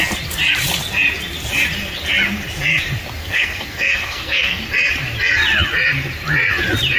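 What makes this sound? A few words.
duck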